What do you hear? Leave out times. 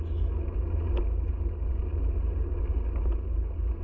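Wind buffeting the microphone of a GoPro on a moving bicycle: a steady deep rumble.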